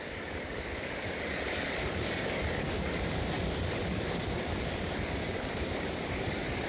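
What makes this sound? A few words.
ocean surf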